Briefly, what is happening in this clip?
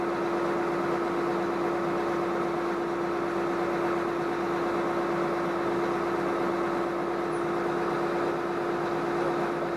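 Engine of a drilling rig running steadily at a constant speed, giving an even, unchanging hum.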